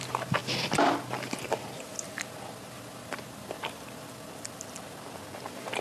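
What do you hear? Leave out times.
Wet chewing and lip smacking of a mouthful of rice and besan kadhi, with fingers squishing and scraping rice on a steel plate, many small clicks throughout.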